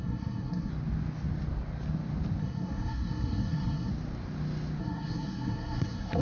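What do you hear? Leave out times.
A few sharp thuds of a soccer ball being kicked.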